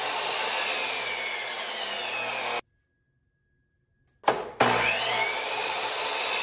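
Electric compound miter saw crosscutting a black walnut board, twice. Each cut begins with the motor's high whine dropping in pitch as the blade bites into the hardwood. The first cut stops abruptly about two and a half seconds in, and the second starts with a click about four and a half seconds in.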